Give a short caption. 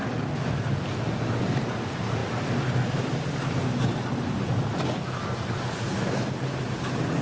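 Wind buffeting the microphone over breaking waves and surf, with the steady low drone of boat outboard engines running through the chop.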